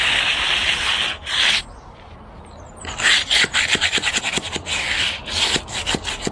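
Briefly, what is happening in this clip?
Magnesium hand float scraping and smoothing soft, freshly poured concrete along the slab's wooden edge form, in repeated gritty strokes.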